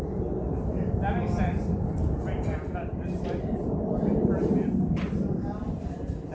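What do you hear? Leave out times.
Steady low wind noise buffeting the microphone.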